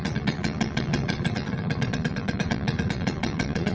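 Kawasaki Ninja 150 KIPS two-stroke single-cylinder engine idling steadily with a rapid, even beat.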